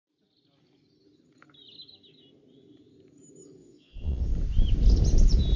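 Small birds singing in short high chirps and trills, faint at first. About four seconds in, a loud low rumble of wind on the microphone cuts in, and the birdsong carries on over it.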